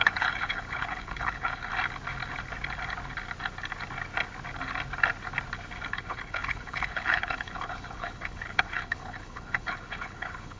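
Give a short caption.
Eurasian siskins pecking and shuffling through black sunflower seeds on a wooden feeder tray: a faint, irregular patter of small clicks and taps.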